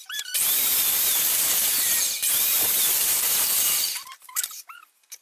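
Powered mitre saw cutting through a wooden board, two cuts of about two seconds each, followed by a few faint clicks and squeaks near the end.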